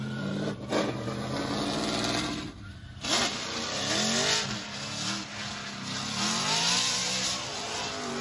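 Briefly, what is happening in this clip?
Ford Mustang RTR drift car's engine revving up and down over and over as the car slides sideways through a drift, its tyres spinning and smoking.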